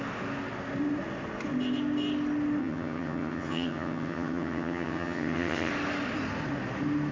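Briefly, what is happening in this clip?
Steady road and wind noise of a car driving at speed, heard from inside the car.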